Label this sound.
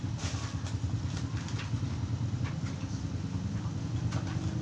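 engine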